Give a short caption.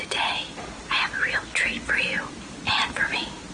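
A woman whispering in short phrases close to a clip-on microphone, with a few sharp clicks between phrases.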